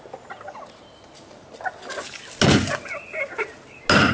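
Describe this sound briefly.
A cleaver chopping raw beef ribs on a wooden stump block: sharp, heavy strikes in irregular groups.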